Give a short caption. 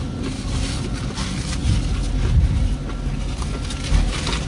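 A man chewing a mouthful of tostada.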